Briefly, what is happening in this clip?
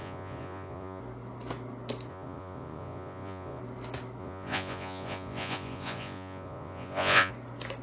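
Oracle cards being gathered up and handled.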